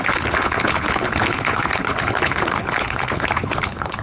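A crowd applauding, many hands clapping unevenly, the clapping thinning out near the end.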